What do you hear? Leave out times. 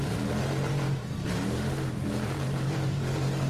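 Motorcycle engine held at high revs through a burnout, its steady note dropping off briefly and climbing back up several times.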